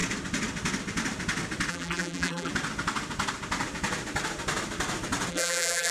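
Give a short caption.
Narrow-gauge C2 class 0-8-0 steam locomotive working towards the listener, its exhaust beats steady and growing louder as it comes.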